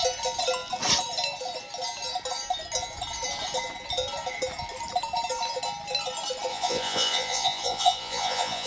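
Bells worn by a flock of sheep clanking, many at once, in an uneven, continuous jangle.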